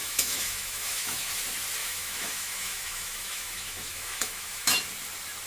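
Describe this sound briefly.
Spice masala paste sizzling in oil in an aluminium wok as it is stirred and scraped with a spatula.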